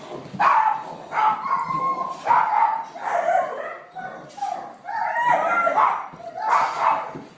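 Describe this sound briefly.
German shepherd puppies barking and yipping in play-guarding, with whines and scuffling. It starts with a falling whine and quieter scuffling.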